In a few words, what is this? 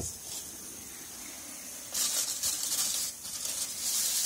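footsteps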